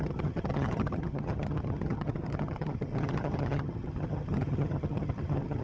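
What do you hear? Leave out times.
Wind buffeting a motorcycle-mounted camera's microphone while riding at road speed: a steady, loud rushing noise that swells and dips in gusts.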